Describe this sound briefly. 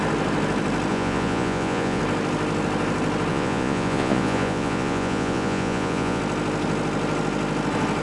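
Electric Wood-Mizer LT70 sawmill and its diesel generator running steadily: an even mechanical hum with several fixed tones.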